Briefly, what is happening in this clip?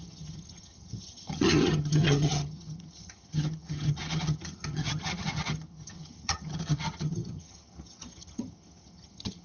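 Irregular knocks, taps and rustling of objects being handled.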